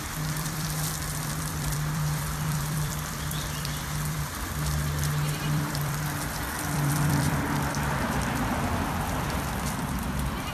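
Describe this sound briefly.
Water streaming down the side of a rounded tank and pattering onto wet dirt and rocks.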